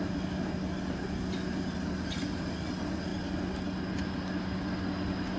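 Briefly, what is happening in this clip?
Bombardier Flexity Outlook streetcar running past on its track amid road traffic, over a steady low hum.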